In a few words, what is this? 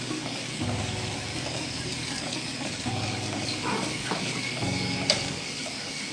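saucepan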